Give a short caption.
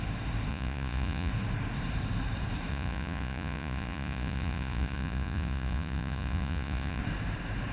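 Steady motor hum of a small aircraft carrying the camera in flight, several fixed tones over a constant rush of air noise.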